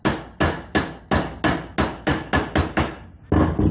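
A hammer tapping a steel pin punch, about three strikes a second, driving a rivet out of the roller nose of an Oregon chainsaw guide bar held in a vise; the rivet has started to move. A louder clatter of metal knocks comes near the end.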